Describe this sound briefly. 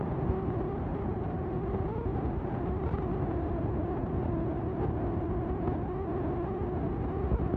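Steady machine drone: a wavering hum over a low rumble.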